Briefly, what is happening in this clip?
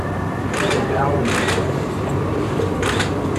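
Steady room noise with a low hum and faint background talk, broken by sharp clicks at uneven intervals, about eight in all.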